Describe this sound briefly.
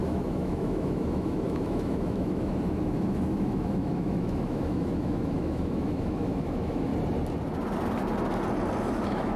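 Steady cabin noise of an Airbus A350-900 in flight, an even rush of air and engines.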